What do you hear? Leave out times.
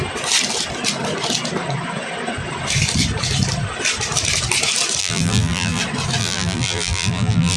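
Foil and plastic snack wrappers crinkling and tearing as they are opened by hand, in many quick irregular crackles, over a steady low background rumble.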